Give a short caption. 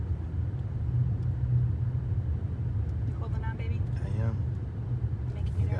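Steady low rumble of road and engine noise inside the cabin of a 2008 Lexus LS 460 L cruising along a country road.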